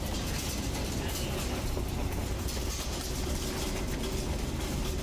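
Steady road and engine noise heard inside a moving car's cabin: a constant low rumble with tyre and wind hiss over it.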